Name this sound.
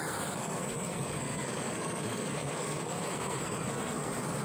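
rushing water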